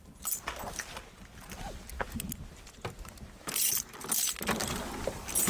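A bunch of keys jangling in a door lock as the door is unlocked and opened, with scattered clicks and knocks. The loudest jangles come about three and a half seconds in and again near the end.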